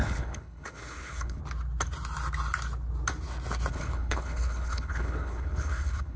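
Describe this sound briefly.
A cloth rubbing and wiping over a plastic Sony Hi8 camcorder tape cassette, cleaning dust and grime off its shell.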